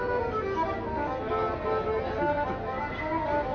Draußen im Museumscafé gesessen. Ein Akkordeon spielt, Stimmen, Geschirr.
Sat outside in the museum café. An accordion plays, voices, dishes.
Cologne, Germany